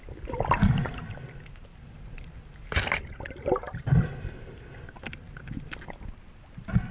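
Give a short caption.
Muffled sounds with the camera underwater: scattered knocks and clicks from the spearfishing gear and the speared fish being handled, with sloshing and gurgling water.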